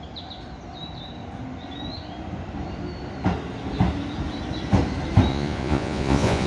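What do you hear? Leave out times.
Seibu 4000 series electric train pulling away.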